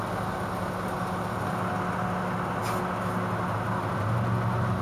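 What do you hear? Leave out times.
Steady motor-vehicle noise: an engine's even low hum with road noise, holding level without revving.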